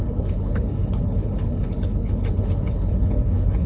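Car engine idling, a steady low rumble heard from inside the cabin, with faint scattered clicks of chewing.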